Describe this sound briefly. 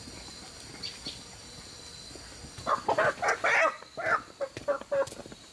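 Chickens clucking.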